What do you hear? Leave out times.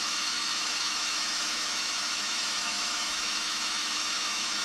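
Cordless drill boring into a steel bracket on a lathe stand.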